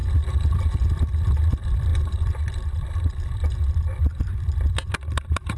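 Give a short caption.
Wind buffeting and ride vibration on a camera mounted on a mountain bike riding rough dirt singletrack: a loud, steady low rumble with many small clicks and rattles from the bike going over roots and ruts.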